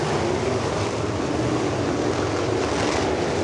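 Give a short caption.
A field of winged dirt-track sprint cars' V8 engines at full throttle on the green flag: many engines running together, their pitches wavering over each other.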